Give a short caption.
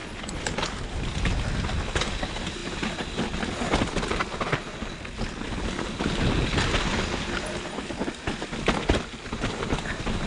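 Mountain bike riding fast down rocky singletrack, filmed from the bike: tyres crunching over loose rocks, with the chain and frame rattling in constant sharp knocks and wind buffeting the microphone. The noise swells and drops as the bike speeds up and brakes into the turns.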